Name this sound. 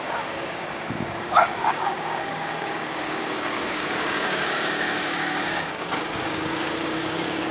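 dog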